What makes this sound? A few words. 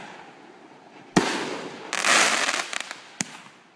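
firework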